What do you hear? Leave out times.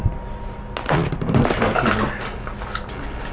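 Handling noise from a phone being set down and propped up on a wooden floor.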